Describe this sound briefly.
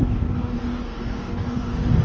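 Distant steady drone of a 2TE116 diesel locomotive's engine, holding one pitch.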